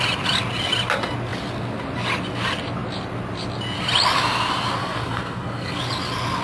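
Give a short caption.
Team Losi Micro Desert Truck, a small electric RC truck on a 7.4-volt lithium battery, driving on concrete: the motor whine and tyre scrub swell several times as it passes near and fades as it moves off. A steady low hum runs underneath.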